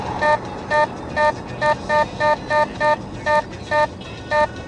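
Genevo One S radar detector beeping an alert, short single-pitched beeps at about two to three a second, uneven in spacing, with a brief pause near the end. The alert signals a detected Ramer 10 police speed radar. Low car cabin and road noise runs underneath.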